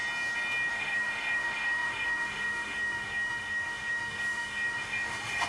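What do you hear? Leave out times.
Railroad grade-crossing warning bell ringing steadily as the crossing signals warn of an approaching train.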